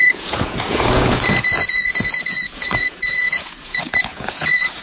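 Nokta metal-detecting pinpointer beeping with a steady high tone that switches on and off repeatedly as it is worked down into a hole, signalling metal deep inside a hollow stone wall, with a few sharp knocks of the probe against stone.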